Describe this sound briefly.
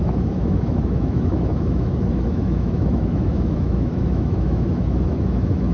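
CityCat catamaran ferry's engines running steadily under way, heard from the open rear deck as a loud, even low rumble.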